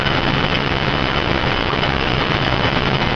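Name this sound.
bird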